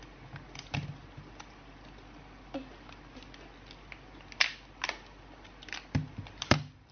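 Scattered small clicks and crackles, a few of them sharp, as the sticker wrapping on a plastic L.O.L. Surprise ball is picked at and peeled.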